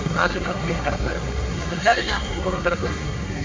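A man talking in Malayalam over a steady low rumble.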